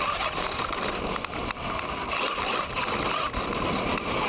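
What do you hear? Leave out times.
Brushless electric motor and drivetrain of a Traxxas E-Revo RC truck on a 4S LiPo whining, rising and falling in pitch with the throttle, over tyre noise on grass, gravel and asphalt and wind on the truck-mounted camera.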